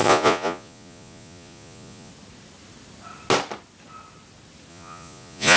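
Sharp clicks and knocks of small hard objects on a hard tabletop: a quick cluster of clicks just after the start, a single sharp click about halfway through, and a louder clattering run of knocks near the end.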